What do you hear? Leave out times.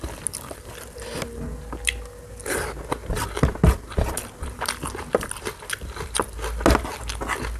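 Close-up eating sounds of mutton curry and rice eaten by hand: chewing and wet mouth smacks, with sharp clicks, a few of them louder, and squelching as fingers mix curry into the rice on a steel plate.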